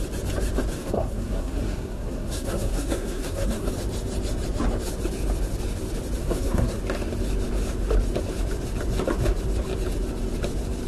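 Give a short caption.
A wipe damp with rubbing alcohol scrubbed back and forth over the plastic housing of a Bissell Powerforce Bagless vacuum cleaner to rub out scratches: a soft, scratchy rubbing that comes in long spells.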